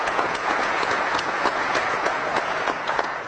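Conference audience applauding, a dense, steady patter of many hands clapping that dies away just before the end.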